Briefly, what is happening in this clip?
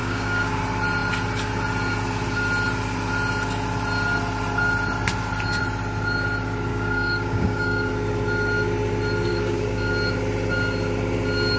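Mini excavator's diesel engine running steadily while its travel alarm beeps in an even, repeating series as the machine tracks along.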